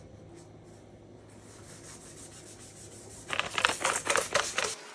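Tissue wiping over a floor mat. About three seconds in, a hand spray bottle of disinfectant is squirted in a quick run of loud hissing sprays.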